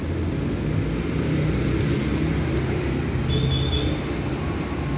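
Steady low rumble of background noise, with a single click about two seconds in and a few faint high tones in the second half.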